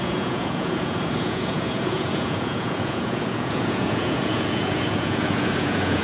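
Steady outdoor background noise: a continuous even hiss over a low rumble, growing slightly louder about halfway through.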